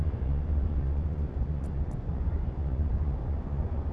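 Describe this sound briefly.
Low, rumbling outdoor background noise whose level flickers constantly.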